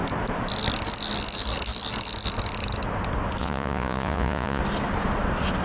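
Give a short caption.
Handling noise of a fishing rod and centrepin reel.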